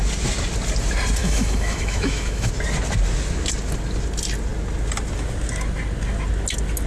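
A person chewing a bite of mini donut, with faint mouth sounds and a couple of soft clicks, over a steady low hum.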